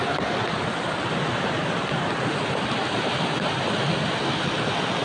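Steady rush of a fast stream of white water running down a rocky bed, with one small click about half a second in.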